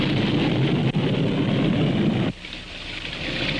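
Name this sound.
airplane engine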